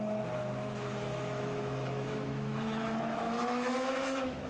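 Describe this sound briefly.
Cars lapping a race circuit, their engines revving up and down in pitch through the corners with some tyre squeal.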